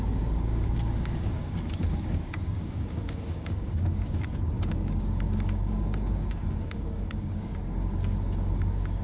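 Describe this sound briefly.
Taxi driving, heard from inside the cabin: a continuous low engine and road rumble that swells and eases, with scattered light clicks.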